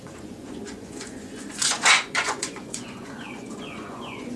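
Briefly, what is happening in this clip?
Wooden dog puzzle board clattering in four bursts of quick knocks as a dog noses and paws its sliding blocks.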